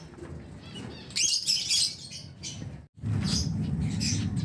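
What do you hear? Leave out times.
Birds chirping and chattering in fast, high-pitched runs, with a few gliding calls.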